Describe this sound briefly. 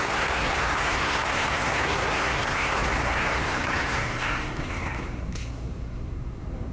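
Audience applauding.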